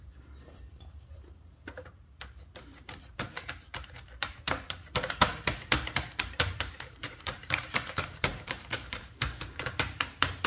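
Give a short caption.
Fingertips pressing and patting shortcrust dough into a fluted metal tart tin.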